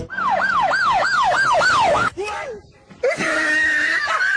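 A siren-like wail that rises and falls about three times a second for about two seconds. After a brief break it becomes a long, high, wavering cry held to the end.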